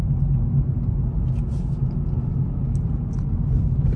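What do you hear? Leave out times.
A 2009 Honda Civic on the move, a steady low rumble of engine and road noise.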